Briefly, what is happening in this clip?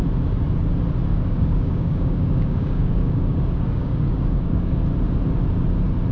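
Steady in-cabin drone of a BMW X5 E70 30d (245 PS inline-six diesel) cruising at high speed on the motorway, with engine hum blended into road and wind noise.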